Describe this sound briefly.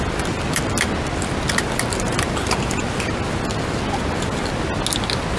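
Plastic parts of a Sanyo SC-X12J vacuum cleaner being handled: the dust case and attachments give scattered clicks and knocks.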